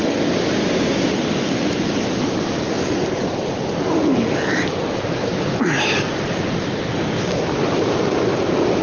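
Steady rushing noise of a swollen river pouring over a weir, with heavy rain. A short falling-pitched sound stands out briefly about five and a half seconds in.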